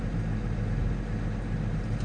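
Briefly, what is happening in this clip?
Tractor engine running steadily at a constant low speed, heard from inside the cab.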